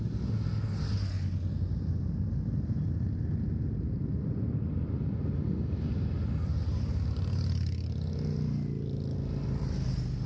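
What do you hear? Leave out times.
A procession of motorcycles riding past one after another, each engine rising and fading as it goes by, in a steady stream of engine noise.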